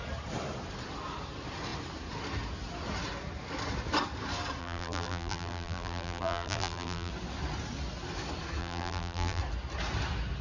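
Busy gym background: a steady din with indistinct voices and a few sharp knocks, the clearest about three and a half and six and a half seconds in.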